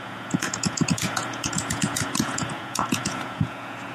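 Typing on a computer keyboard: a run of faint, uneven key clicks that stops shortly before the end.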